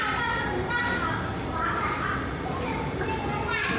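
Children's voices and chatter from the crowd of onlookers, with high-pitched calls rising and falling.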